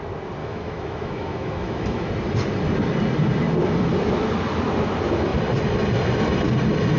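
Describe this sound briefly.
NS yellow double-decker electric train passing close along the platform.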